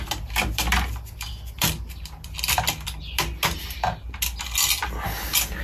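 Irregular small clicks and ticks of a screwdriver on a light switch's terminal screws as the switch and its wires are handled.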